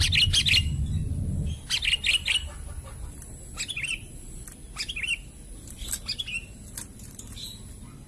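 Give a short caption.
Sooty-headed bulbul giving sharp, rapid chirping calls in short clustered bursts, the calls a kutilang uses to challenge a rival.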